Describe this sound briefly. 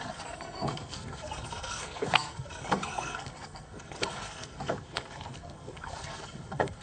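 Irregular light knocks and clicks of trolling tackle, the lines and baits, being wound up and stowed in a wooden tackle box in a small boat, over a steady low hum.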